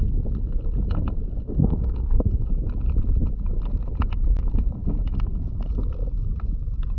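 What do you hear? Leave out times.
Muffled water noise heard through a submerged camera: a dull, continuous rumble and gurgle with the high end cut off, scattered faint clicks and a few louder knocks.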